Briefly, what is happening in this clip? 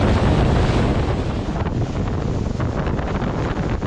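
Wind buffeting the microphone of a boat running at speed, over the rush of water along the hull.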